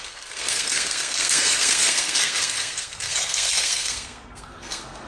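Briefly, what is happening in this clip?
Loose plastic keycaps tipped out of a bag onto a countertop: a dense clatter of many small clicks.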